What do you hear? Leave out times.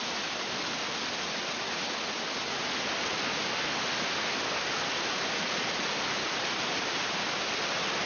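River rapids.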